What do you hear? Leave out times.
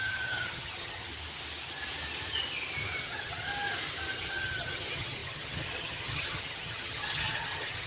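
Wild birds calling outdoors.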